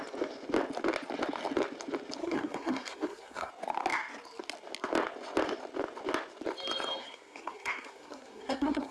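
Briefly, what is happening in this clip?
Close-miked biting and chewing of pieces of baked terracotta clay pot: dense, irregular crunching and crackling as the brittle clay breaks between the teeth.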